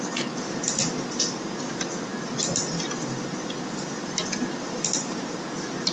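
Sparse computer keyboard keystrokes and clicks: about a dozen single taps, a few of them in quick pairs, with pauses between, over a faint steady hiss.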